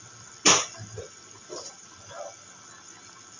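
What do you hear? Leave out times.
Pot of instant noodle soup at a rolling boil, bubbling with a faint steady hiss.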